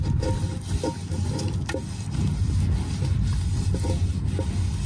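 Hands smearing and patting wet mud slurry onto the sides of a cooking pot: soft squishing and scraping with a few light taps, over a steady low rumble.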